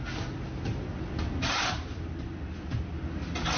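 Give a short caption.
A small engine running steadily.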